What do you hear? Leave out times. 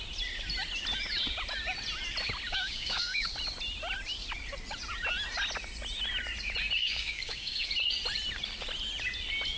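Dense, continuous chorus of many short, high bird chirps and calls.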